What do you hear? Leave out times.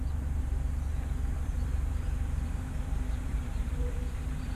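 Widebeam canal boat's engine running at a steady low cruising pace, a constant low drone.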